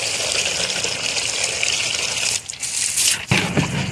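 Water running steadily for about two and a half seconds, then irregular splashing and sloshing as raw sheephead fillets are rinsed by hand in a steel pan of water.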